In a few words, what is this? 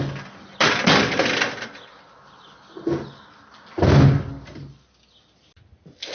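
bicycle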